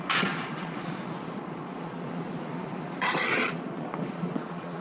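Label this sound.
whistling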